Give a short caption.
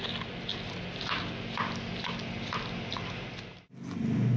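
Kitchen knife chopping soft roasted brinjal on a plastic cutting board: a series of sharp taps of the blade against the board.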